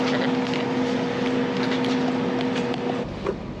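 A plastic lid being pressed and snapped onto a paper coffee cup: a few light clicks, the sharpest near the end, over a steady low hum. A little after three seconds the hum gives way to a quieter, different drone and a single knock.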